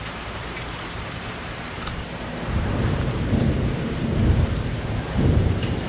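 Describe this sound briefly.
Steady rain falling.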